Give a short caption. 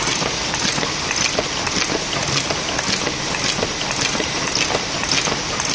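Automatic box folding machine running: a steady mechanical clatter of chain conveyors and guides.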